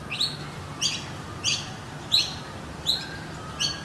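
A small bird calling in a series of short, sharp chirps, each one falling in pitch, about seven in a row at a steady pace.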